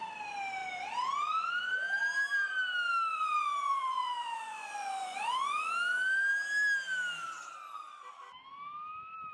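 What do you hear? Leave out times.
Fire truck sirens wailing, each cycle rising quickly and falling slowly, repeated over and over.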